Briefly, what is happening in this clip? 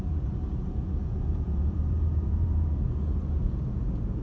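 Car pulling away from a standstill and driving along a city street, heard from inside the cabin.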